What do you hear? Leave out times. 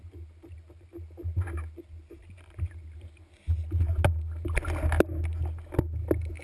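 Muffled underwater water noise picked up by a camera in its housing mounted on a speargun.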